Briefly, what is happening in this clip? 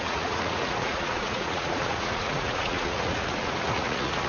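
River water flowing over stones: a steady, even rush with no breaks.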